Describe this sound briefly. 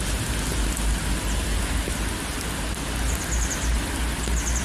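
Steady rain falling, with scattered sharper drips and drop hits over an even hiss.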